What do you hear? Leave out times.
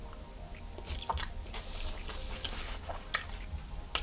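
Close-miked chewing of a mouthful of burrito bowl (rice, lettuce, guacamole): quiet, irregular small mouth clicks and smacks.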